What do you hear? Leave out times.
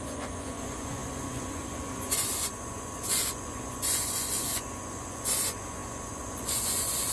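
MIG welding on steel.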